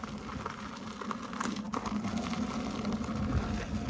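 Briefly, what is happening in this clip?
Electric unicycle riding along a gravel path: steady tyre noise on gravel, with a low uneven rumble that rises and falls.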